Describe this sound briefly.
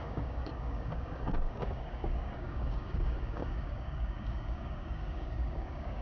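A car crashing off the road, heard from inside the cabin.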